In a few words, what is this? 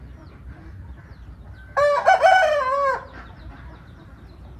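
rooster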